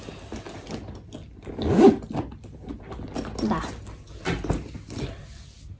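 Handling noise from a pink handbag being moved about and put aside: a run of short rustling, scraping rasps, with a louder cluster about one and a half seconds in.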